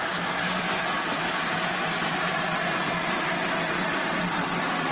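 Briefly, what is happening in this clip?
Steam hissing steadily from a standing GWR Hall class 4-6-0 steam locomotive, with a low hum beneath.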